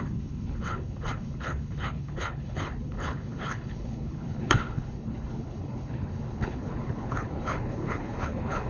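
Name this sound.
pen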